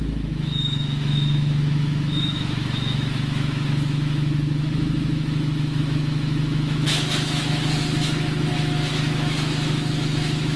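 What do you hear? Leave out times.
VW Golf GTI Mk6's turbocharged 2.0-litre four-cylinder, heard from inside the cabin through an SPM 3-inch catless downpipe and a Magnaflow 3-inch cat-back exhaust. It runs at low speed with a steady deep drone that swells and eases a little.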